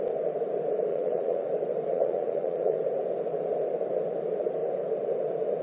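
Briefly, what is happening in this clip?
Steady, muffled rushing of stream water heard underwater through a GoPro's waterproof housing.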